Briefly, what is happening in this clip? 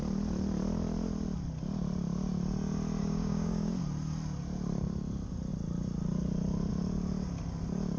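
Dirt bike engine running under load, heard from a helmet-mounted camera, its pitch rising and falling as the throttle opens and closes.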